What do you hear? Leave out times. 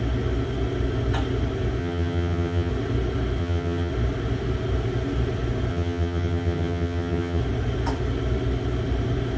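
Steady mechanical hum of a lampworking torch setup and shop equipment running.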